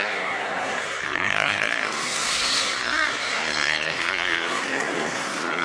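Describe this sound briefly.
Several enduro motorcycles revving hard as they climb a winding dirt hill, their engine notes rising and falling over and over.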